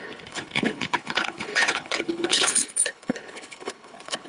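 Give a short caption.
Sheet metal being worked by hand: a thin sheet bent, cut with tin snips and clamped in a bench vise. It gives a long run of irregular metallic clinks, snips and knocks.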